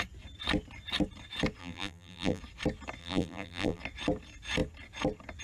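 Repeated short axe blows against a wooden stick, a little more than two a second, hewing the end of the stick into a new handle for a sledgehammer.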